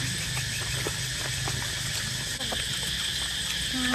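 Steady chirring of night insects over a low hum, with scattered small clicks of chopsticks and eating. A person makes a short murmur near the end.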